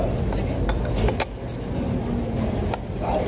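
Busy restaurant dining-room noise: a steady low rumble with murmured voices and a few sharp clinks of cutlery and dishes.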